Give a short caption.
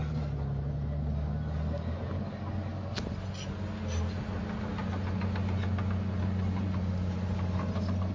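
Komatsu D51PX crawler bulldozer's diesel engine running under load as it pushes soil and rock, its pitch rising and falling as the engine speed changes.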